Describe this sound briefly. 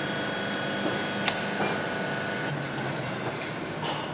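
Steady factory-floor machinery din on a motorcycle engine assembly line.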